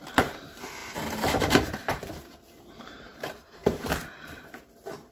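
A cardboard shipping package being opened and handled: a few sharp clicks and knocks, with a longer rustle about one and a half seconds in.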